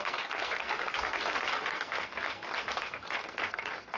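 Crowd applauding: many people clapping together, a dense patter that starts to thin out near the end.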